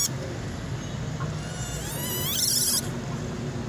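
Infant silvered langur giving thin, high-pitched cries that rise in pitch, one ending just after the start and another about two and a half seconds in: a baby calling desperately for its mother.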